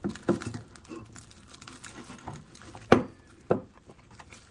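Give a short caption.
Plastic cling wrap crinkling and crackling as it is stretched tightly over a glass bowl and pressed around the rim, with occasional sharper clicks.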